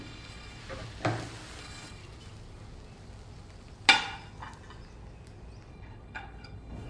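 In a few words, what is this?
crow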